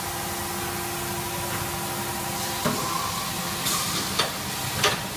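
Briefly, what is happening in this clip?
A motorcycle tire vulcanizing press and the surrounding factory machinery running with a steady hiss and hum.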